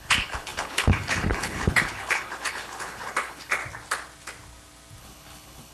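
An irregular clatter of knocks and rustling lasting about four and a half seconds, with three heavy thumps between one and two seconds in, then quiet.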